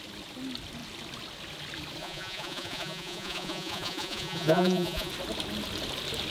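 Tap water running steadily from the faucet of an outdoor handwashing sink into its stainless steel basin.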